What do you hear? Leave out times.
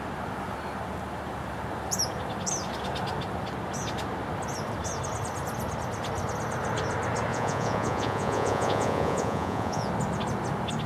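Outdoor ambience of small birds chirping and trilling.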